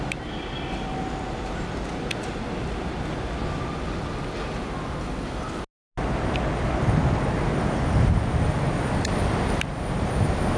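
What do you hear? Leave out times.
A diesel freight train running past with a steady rumble and a few sharp clicks. After an abrupt cut, a WDM-3D diesel locomotive's engine rumbles as it approaches, growing louder.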